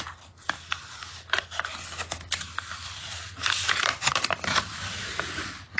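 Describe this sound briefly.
Paper protective backing being peeled off a round plexiglass (acrylic) disk: irregular tearing and crackling in short rasps.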